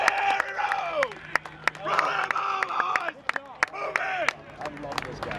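Small sideline crowd of spectators and teammates cheering and yelling, with scattered rapid clapping, in celebration of a player's run.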